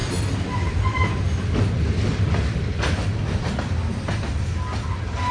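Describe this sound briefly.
Freight train with diesel locomotives rolling past: a steady low rumble.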